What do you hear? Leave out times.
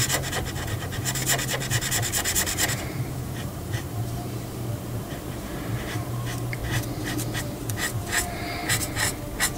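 Felt-tip pen scratching on paper as it colours in with quick back-and-forth strokes, in bursts that come and go.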